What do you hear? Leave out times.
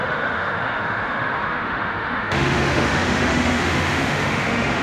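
Road traffic noise: cars passing on a busy multi-lane city road, a steady wash of engine and tyre noise. It changes abruptly in level several times as the footage cuts between spots.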